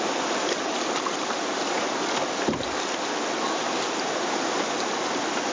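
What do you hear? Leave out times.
Rushing river rapids around the bow of a Feel Free Moken 10 sit-on-top kayak, a steady loud wash with water splashing over the deck. There are a few brief sharp splashes or knocks scattered through.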